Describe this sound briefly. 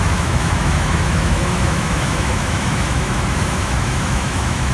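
Steady low rumble of a sightseeing cruise ship's engine under way, heard aboard, with a continuous rush of water and wind over it.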